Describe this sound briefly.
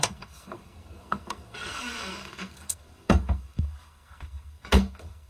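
A series of dull thumps and knocks.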